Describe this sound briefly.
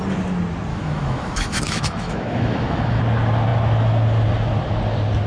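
A vehicle engine running.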